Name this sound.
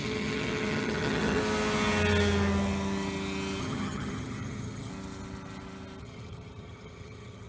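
light aircraft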